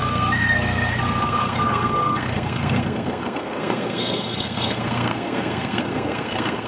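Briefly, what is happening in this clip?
Motorcycle engines running steadily in a slow-moving parade.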